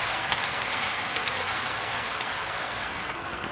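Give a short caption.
OO gauge Hornby model trains running on sectional track: a steady hiss and whir of wheels on the rails and the locomotive motors, with a few faint clicks.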